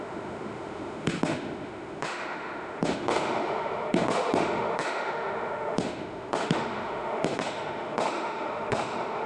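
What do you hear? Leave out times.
Aerial fireworks going off: a long run of sharp bangs at irregular intervals, some in quick pairs, over a steady hiss.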